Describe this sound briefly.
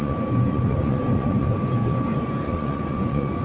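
Airliner cabin noise.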